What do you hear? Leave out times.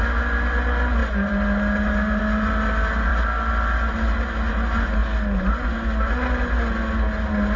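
Group N class N3 rally car engine at full stage pace, heard from inside the stripped, roll-caged cabin.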